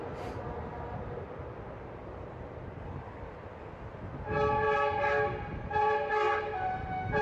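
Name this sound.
air horn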